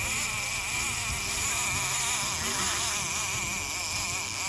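A level-wind sturgeon reel's clicker buzzing steadily as a hooked white sturgeon runs and strips line off the spool, over a steady hiss of river and wind.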